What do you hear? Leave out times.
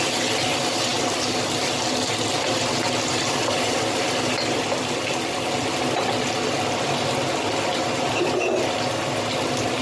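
Chicken wings sizzling in hot oil in a wok, with a wooden spatula scraping and knocking against the pan as they are turned. A few sharp knocks stand out.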